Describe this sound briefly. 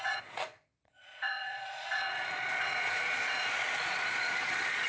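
Sound-equipped HO scale model diesel locomotive sounding its horn in four blasts.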